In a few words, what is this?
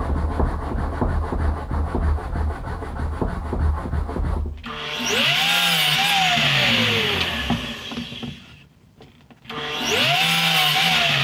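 miter saw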